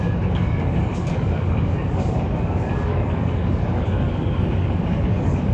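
Steady low rumble of airport ramp noise: idling jet aircraft and ground equipment at a terminal gate.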